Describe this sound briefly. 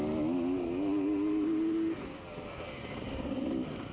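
Off-road enduro motorcycle engines revving hard, their pitch climbing and dropping again and again under the throttle.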